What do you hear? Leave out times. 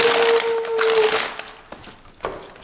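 Front door opened to collect a delivery.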